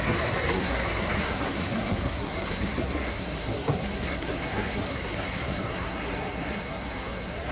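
Steady low rumble of airport terminal background noise, with a faint steady high tone above it.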